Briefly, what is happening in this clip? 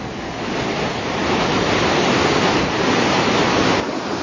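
Ocean surf breaking and washing over a rocky shore, a steady rushing wash.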